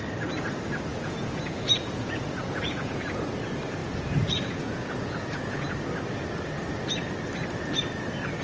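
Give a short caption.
Birds chirping.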